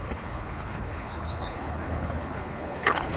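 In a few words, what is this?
car seat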